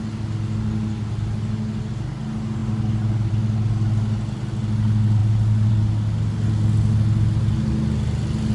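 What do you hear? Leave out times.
Riding lawn mower's engine running at a steady speed, growing steadily louder as it approaches.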